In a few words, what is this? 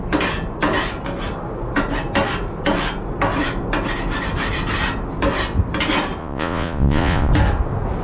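griddle scraping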